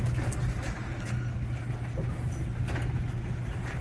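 Chamberlain LiftMaster garage door opener running as it raises the door: a steady low motor hum with a few light clicks and rattles from the door.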